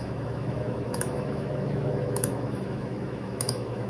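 Four faint, sharp clicks about a second apart from a computer mouse and keyboard as text is selected, copied and pasted, over a low steady room hum.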